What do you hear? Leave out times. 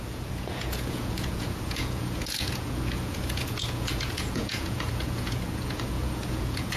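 Lego bricks being handled and pressed together: scattered small plastic clicks and taps, irregular.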